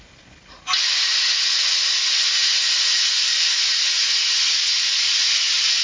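Compressed air hissing steadily through the EWK oil extractor's air-driven vacuum pump, starting suddenly about half a second in as the air valve is opened. The pump is drawing vacuum to suck engine oil out up the extraction hose.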